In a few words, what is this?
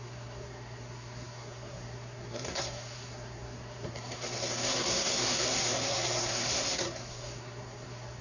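sewing machine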